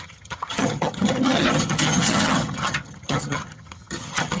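Thin aluminum RV siding sheet being pulled and flexed off the wooden wall framing: crinkling, scraping sheet metal, then a couple of sharp knocks near the end.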